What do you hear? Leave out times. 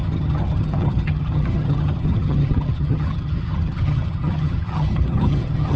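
Fishing boat's engine running with a steady low rumble. Scattered light clicks and knocks come from the gill net being shaken and cleared on deck.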